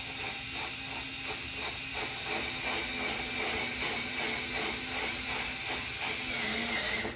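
Power drill driving a screw through vinyl J-channel into the wall, running steadily for several seconds and stopping abruptly near the end.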